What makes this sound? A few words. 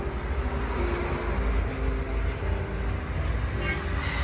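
car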